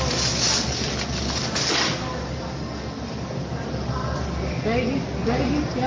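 A plastic-wrapped case of bottled water is handled and dropped into a shopping cart, with one loud thump about one and a half seconds in.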